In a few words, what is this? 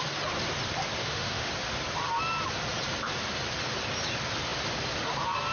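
waterfowl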